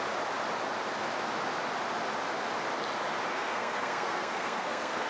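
Forrest Model 230 vertical bandsaw running with no workpiece in the blade, its 3/4-inch scallop-edge knife blade travelling at about 3,000 feet per minute. The result is a loud, steady rushing noise.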